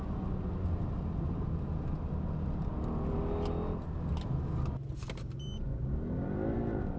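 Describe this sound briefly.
Twin-turbo V8 engines at full throttle, heard inside the cabin. First a Mercedes-AMG biturbo V8 pulls hard at high revs in fourth gear.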